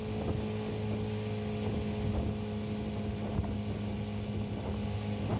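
Small aluminium boat's outboard motor running steadily under way, with a low, even engine hum and scattered irregular knocks over it, and some wind on the microphone.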